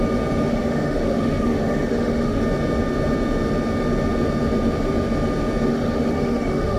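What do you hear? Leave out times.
Steady cockpit noise of a U-2 in flight: the jet engine and rushing air make an even rumble and hiss, with a steady whine of several high tones on top.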